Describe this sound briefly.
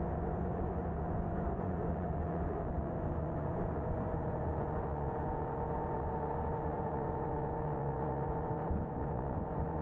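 Faired sport motorcycle's engine running at a steady cruise, with wind and road noise.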